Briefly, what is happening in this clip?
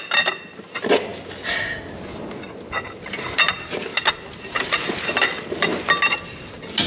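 Cordless impact wrench hammering in four bursts.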